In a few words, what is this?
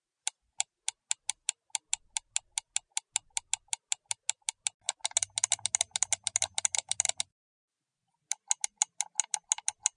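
clicking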